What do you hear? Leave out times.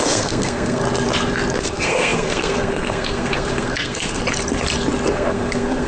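Close-miked wet chewing and biting of sticky, sauce-coated braised meat, with moist smacks and squishes as it is torn by gloved hands and bitten. A steady low hum runs underneath.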